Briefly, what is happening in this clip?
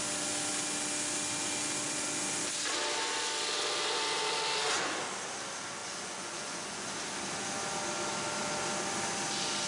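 PVC crusher (hammer mill) running steadily as it grinds PVC sheet offcuts, a constant hum and hiss with a few steady tones.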